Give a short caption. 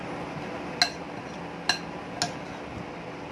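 Metal spoon clinking and scraping against a glass bowl while stirring a wet mix of grated potato and egg.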